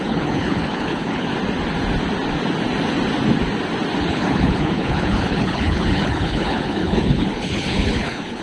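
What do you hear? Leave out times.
Sea surf washing over rocks, a continuous rush of breaking, foaming water. Wind rumbles on the microphone throughout.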